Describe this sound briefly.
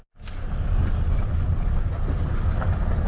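Car driving along a road, heard from inside the cabin: a steady low rumble of engine and tyre noise.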